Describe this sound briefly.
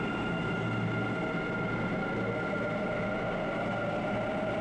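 Kintetsu electric train pulling out of an underground station.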